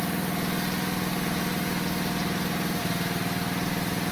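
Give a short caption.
Gas engine driving a Comet P40 pump on a soft wash rig, running steadily at a constant pitch.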